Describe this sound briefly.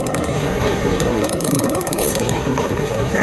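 Ryobi Micro Power 500 spinning reel being cranked steadily as a metal jig is retrieved.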